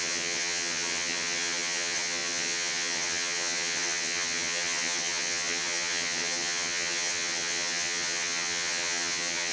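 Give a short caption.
Waterfall and stream water rushing over rocks: a steady, even roar of white water that does not change.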